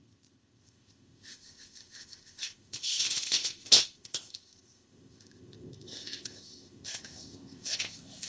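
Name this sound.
sewing machine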